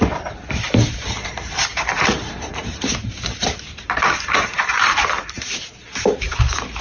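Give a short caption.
Tarot cards and their cardboard box being handled: the box flap opened and the deck slid out, with faint scattered taps, card clicks and rustles.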